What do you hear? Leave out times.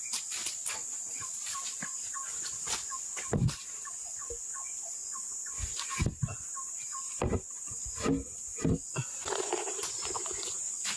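Steady, high-pitched insect buzzing.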